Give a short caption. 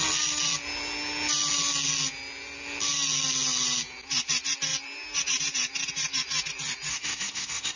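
Rotary tool with a small abrasive point running at a steady high whine.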